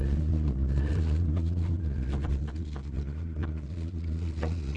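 Small electric extraction pump running with a steady low hum and overtones, drawing coolant from the radiator, with a few light clicks of handling over it.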